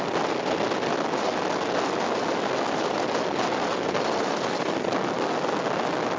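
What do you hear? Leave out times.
Steady running noise of a moving train heard through an open window, with wind buffeting the microphone.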